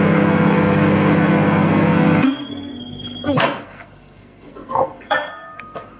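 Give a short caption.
Microwave oven running on high with a steady electric hum.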